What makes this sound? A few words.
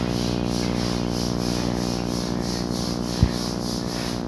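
hum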